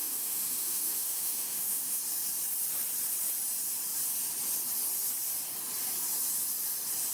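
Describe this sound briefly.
Gas brazing torch flame hissing steadily while it heats the edge of a steel cane-shredder hammer to braze on TufCote hardfacing.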